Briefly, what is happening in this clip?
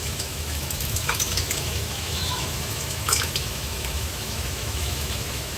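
Thick yogurt being emptied from its tub into a pot of marinated chicken: a few soft taps and plops.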